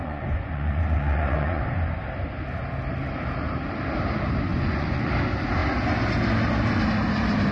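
Airbus A400M Atlas's four turboprop engines and eight-bladed propellers running at display power, growing steadily louder as the aircraft comes overhead.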